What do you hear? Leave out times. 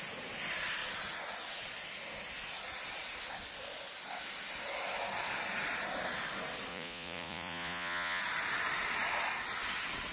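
Nilfisk pressure washer jet spraying water onto car paintwork: a steady, continuous hiss, rinsing foaming prewash off the bodywork.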